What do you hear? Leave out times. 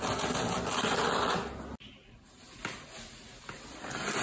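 A craft knife slitting the packing tape along a cardboard box's seam: a dense, rasping scrape with clicks.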